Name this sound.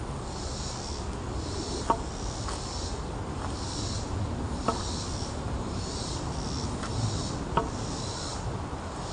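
insects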